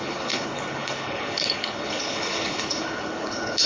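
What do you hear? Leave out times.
Buffalo chicken and cream cheese filling squeezed from a plastic piping bag into a dry manicotti shell: soft squishing, with about six short, sharp clicks and crackles spread through it.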